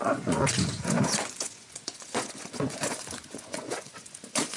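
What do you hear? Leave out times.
Cardboard trading-card boxes being handled: a short flurry of taps and scrapes.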